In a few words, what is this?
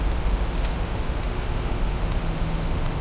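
computer mouse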